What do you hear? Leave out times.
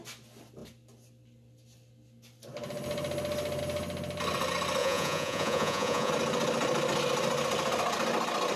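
Dremel scroll saw running, its reciprocating blade buzzing steadily as it cuts slowly through a thick glued-up pallet-wood wheel blank.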